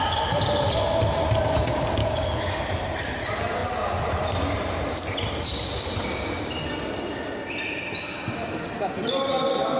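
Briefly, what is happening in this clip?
Handball game in a sports hall: players shouting and calling to each other over the ball bouncing on the court floor, all echoing in the large hall.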